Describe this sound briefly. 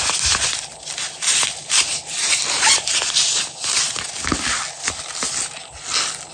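Hands rubbing and handling a sequin-covered zippered pouch: scratchy rustling broken by many small clicks and scrapes as it is turned over, unzipped and opened.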